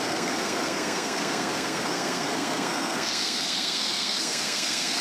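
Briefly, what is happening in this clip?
Car wash air-drying blowers running.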